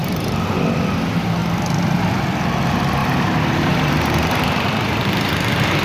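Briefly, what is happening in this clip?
Busy street traffic: motorcycles and cars passing steadily, their engines running.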